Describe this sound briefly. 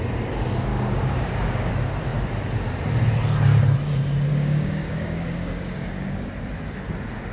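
Road traffic on a city street, a steady rumble of passing cars.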